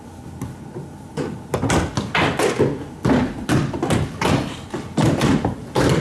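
Audience members tapping their tables one after another. The scattered knocks start about one and a half seconds in and come thicker and louder toward the end. Each tap is a person's guess that thirty seconds have passed.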